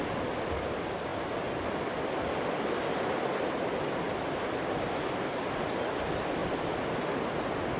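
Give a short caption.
Steady rush of floodwater pouring through the open gates of the Big Bend Dam spillway on the Missouri River.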